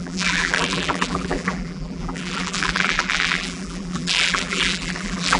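Paper instruction sheets rustling and crinkling as they are handled and refolded, in several short spells, over a faint steady hum.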